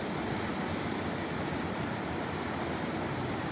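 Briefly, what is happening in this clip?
Ocean surf breaking and washing on the beach, a steady rush, with wind blowing on the microphone.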